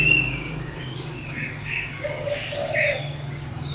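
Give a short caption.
Chinese hwamei singing.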